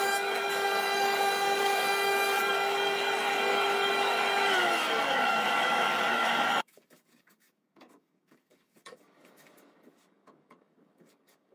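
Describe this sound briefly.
A jointer-planer runs steadily with its dust extraction, cutting oak boards fed across the cutterhead, with brief hissy stretches as the wood is cut.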